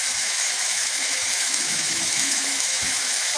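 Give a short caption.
Vegetable pieces sizzling in hot oil in a steaming metal kadai as they are stirred with a spatula.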